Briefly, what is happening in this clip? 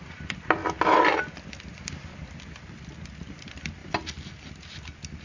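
Flat metal spatula scraping and clanking against an iron frying pan as an omelette is turned, in several short clattering bursts with some metallic ringing, over the steady low noise of the hearth fire.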